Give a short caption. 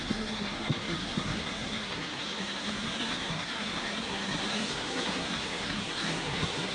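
Pressure washer running, its water jet spraying steadily onto a car's body panels and windows.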